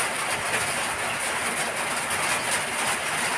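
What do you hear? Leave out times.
Steady, even background noise with no rhythm, broken by a few brief soft knocks.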